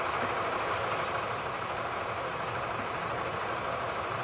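Steady drone of harvest machinery at work: combine harvester and tractor engines running, with a faint steady whine.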